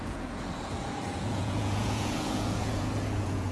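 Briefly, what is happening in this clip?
Road traffic noise, with a motor vehicle passing close by.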